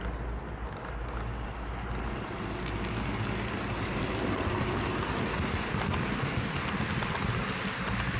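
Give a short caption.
OO gauge model freight train of EWS wagons running past on the model track.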